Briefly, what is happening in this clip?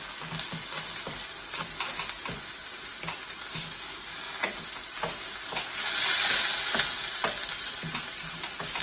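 Garlic and ginger paste sizzling as it fries in a stainless steel electric skillet, stirred with a wooden spoon that clicks and scrapes against the pan. The sizzle swells louder a few times as the paste is pushed around.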